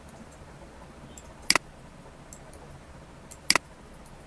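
Two sharp computer mouse button clicks, about two seconds apart.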